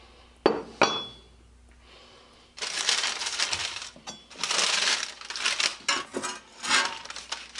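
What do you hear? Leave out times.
Crinkling of the covering sheet and the shrunken plastic bags as they are handled, coming in bursts, mixed with clinks and knocks of a thin metal baking tray.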